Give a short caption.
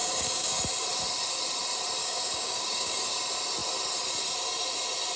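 Steady hiss of compressed air feeding into the cracked and resin-repaired big-block engine block for a soap-and-water pressure test, with a few light taps.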